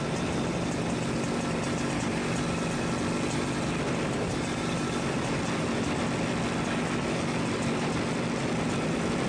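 Paramotor engine and propeller running steadily in flight: a loud, constant drone that holds the same pitch throughout.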